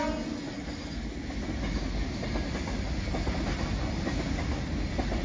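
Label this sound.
freight train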